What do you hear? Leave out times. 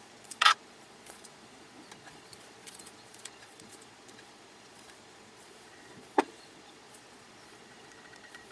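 Blue painter's tape being pulled from the roll and wrapped around the rim of a cast bandsaw wheel: scattered small clicks and ticks of handling.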